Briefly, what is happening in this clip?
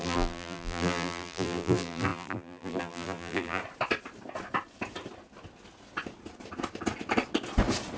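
Inflatable vinyl boat being handled and shifted about, its plastic skin rubbing and squeaking in short irregular strokes.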